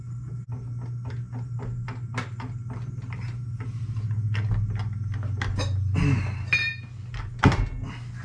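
Small clicks and taps of metal as a clutch is worked by hand onto a two-stroke engine's crankshaft over a lubricated O-ring, with a louder scrape about six and a half seconds in and a sharp knock about a second later. A steady low hum runs underneath.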